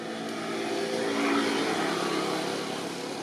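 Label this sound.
vehicle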